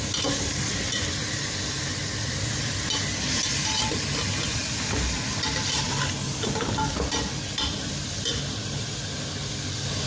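Raw mutton pieces sizzling steadily as they fry in ghee over low-medium heat in a pressure cooker pot, at the stage where the meat is being seared until it turns white. A metal slotted spatula scrapes and knocks against the pot about nine times while the meat is turned.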